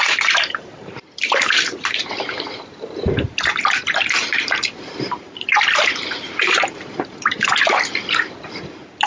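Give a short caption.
Bunches of red and white grapes being crushed in a plastic tub by bare feet and hands.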